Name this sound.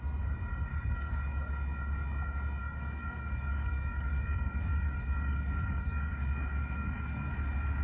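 crossing bell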